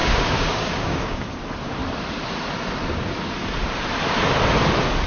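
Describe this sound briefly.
Surf breaking on a beach.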